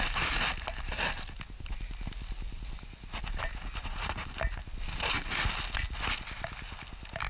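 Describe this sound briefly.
Footsteps crunching on a dirt and gravel trail at a walking pace.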